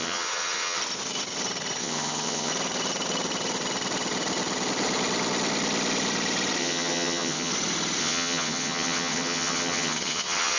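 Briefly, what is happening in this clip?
Electric demolition hammer chiselling into a concrete floor, running as continuous rapid hammering with a steady high whine.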